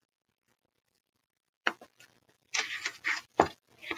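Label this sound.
book pages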